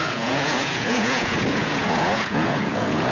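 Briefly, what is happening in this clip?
Several enduro dirt bike engines revving hard as the bikes ride by on a dirt track, their pitch rising and falling with the throttle.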